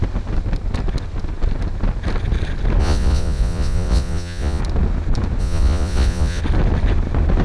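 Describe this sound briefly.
Open-top buggy on the move: engine and road noise under heavy wind buffeting on the microphone.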